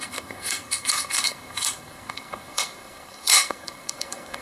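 Smith & Wesson 686 revolver being handled with its cylinder open: several light metallic clicks, then one sharper, louder click about three and a half seconds in as the swung-out cylinder is snapped shut into the frame.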